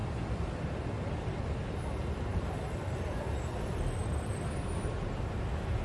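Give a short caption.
Steady urban traffic ambience.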